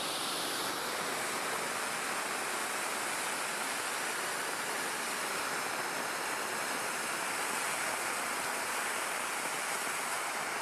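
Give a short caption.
Three small firework ground fountains (volcanoes) burning side by side, giving a steady, loud hiss as they spray sparks upward.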